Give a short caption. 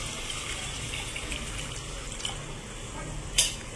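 Water being poured into a pot of cooked chicken-korma masala to thin the gravy, a steady splashing hiss.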